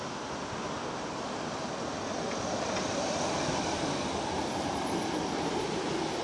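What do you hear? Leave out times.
Road traffic passing on the street beside a tram track.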